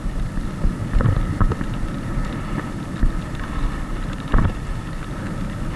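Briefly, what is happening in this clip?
Skis sliding and carving down a groomed snow slope: a steady low rumble and scrape of the skis on the snow, with wind on the microphone.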